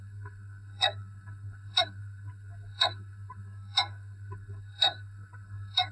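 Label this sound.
clock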